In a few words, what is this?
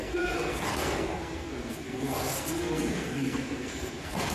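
karate strikes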